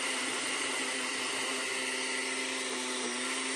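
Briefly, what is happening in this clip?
Countertop blender running steadily with a constant motor whine, blending cream cheese, butter and a little egg until smooth.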